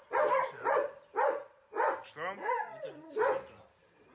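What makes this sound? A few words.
dog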